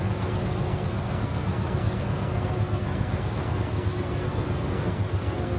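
Small boat engine running steadily: a continuous low hum with a faint steady higher tone above it.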